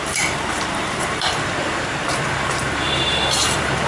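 A metal spoon stirring cauliflower florets through thick gram-flour batter in a stainless-steel bowl. The spoon clicks against the bowl a few times, the two sharpest clicks about a second apart near the start.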